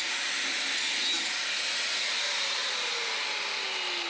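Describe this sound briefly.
Corded angle grinder running against the steel cam of a toolbox cam lock, grinding a ramp onto it. The grinding goes on steadily.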